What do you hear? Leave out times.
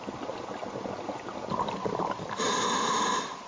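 A scuba diver breathing through a regulator underwater: a steady bubbling crackle, broken by four short hissing breaths.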